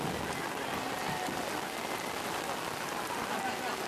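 Steady rain pouring down on a wet street, with a constant even hiss of drops.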